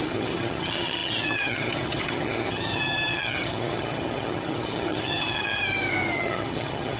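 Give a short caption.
Kitten meowing over and over.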